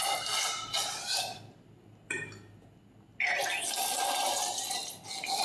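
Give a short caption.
A filled balloon snipped open with scissors and its slime gushing and glugging out into a glass tray in several pours.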